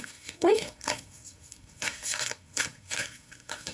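A deck of tarot cards being shuffled by hand: several short papery rustles and snaps of the cards sliding against each other.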